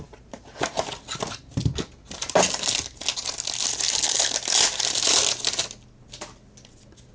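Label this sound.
plastic wrapper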